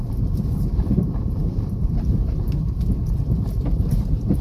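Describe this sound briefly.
Car driving slowly over a bumpy grass field, heard from inside the cabin: a steady low rumble with irregular knocks and rattles.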